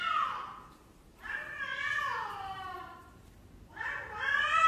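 A house cat meowing: three long, drawn-out yowls, each sliding down in pitch, with short pauses between them.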